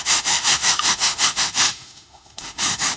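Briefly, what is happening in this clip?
Produce being grated by hand on a grater.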